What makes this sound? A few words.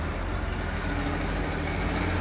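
truck engine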